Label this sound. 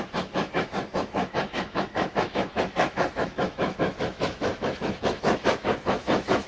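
train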